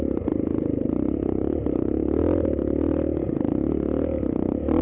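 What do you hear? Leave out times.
Dirt bike engine running at low revs over rocky ground, with frequent short knocks and clatter from the bike jolting over stones.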